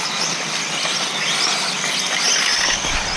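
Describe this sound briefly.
Electric RC off-road buggies racing on a dirt track: a steady mix of high motor whine and hiss.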